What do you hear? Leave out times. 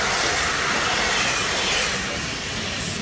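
Electric locomotive and its passenger coaches passing at speed close by: a loud, steady rush of wheels on rail.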